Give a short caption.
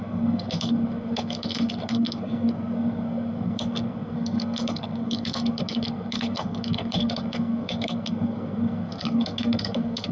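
Typing on a computer keyboard: quick runs of key clicks broken by short pauses, over a low steady hum.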